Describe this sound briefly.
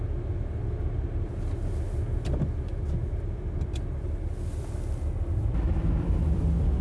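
Low, steady rumble of a car's engine and road noise heard from inside the cabin.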